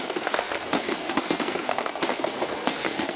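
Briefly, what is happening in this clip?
Aerial fireworks display: a rapid string of bangs and crackling shell bursts.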